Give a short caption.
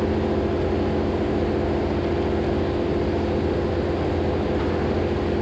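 A large electric cooling fan running with a steady hum and drone, with a few faint clicks from the milking equipment.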